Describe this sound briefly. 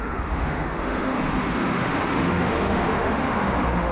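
Road traffic on a city street: cars driving past.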